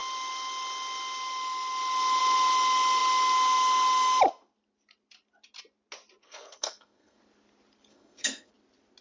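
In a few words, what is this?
air ratchet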